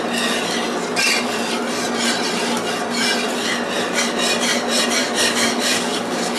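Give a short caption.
Wire whisk stirring milk into a thick flour-and-cream roux in a skillet, the metal wires scraping and clicking against the pan in quick, repeated strokes, with a few sharper clicks.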